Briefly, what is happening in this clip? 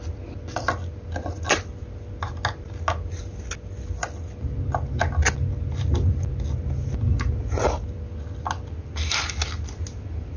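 Snack packaging torn and crinkled open by hand in several bursts.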